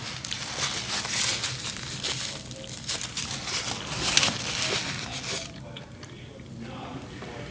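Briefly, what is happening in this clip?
Close-up eating sounds: a person biting and chewing a shrimp taco.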